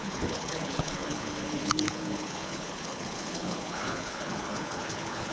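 Model train running on an exhibition layout, a steady running noise, with one sharp click about one and a half seconds in.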